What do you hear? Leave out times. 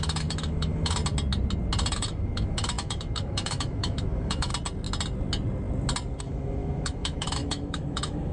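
Repeated metallic clicks and clinks from an outdoor gym twister machine, its rotating foot discs and pivots worked by someone twisting on it.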